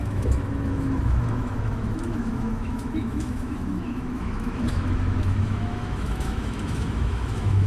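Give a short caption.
Scania OmniLink city bus running, a steady low rumble of engine and drivetrain muffled by the covered microphone.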